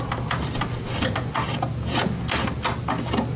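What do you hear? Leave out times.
Small screwdriver backing out the little black screws that hold the Gaggia Titanium's top cover.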